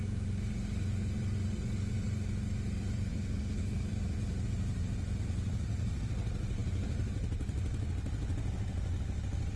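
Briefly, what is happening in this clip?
TGB Blade 1000 quad's engine running steadily as it rides slowly, heard from a mount on the handlebars.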